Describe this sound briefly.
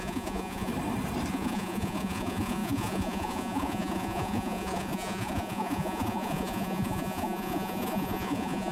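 Diaz Express tourist train running along the track, heard from aboard: steady, loud running noise of the wheels and carriages on the rails.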